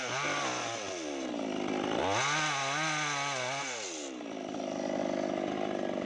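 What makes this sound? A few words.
chainsaw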